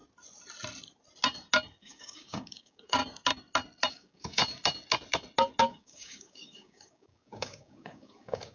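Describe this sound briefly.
A machete blade striking green bamboo poles: sharp hollow knocks with a short ring, in small groups.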